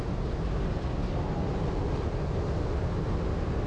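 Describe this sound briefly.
Steady wind noise on the microphone over the running noise of a Chevrolet Colorado ZR2 Bison pickup driving on soft beach sand.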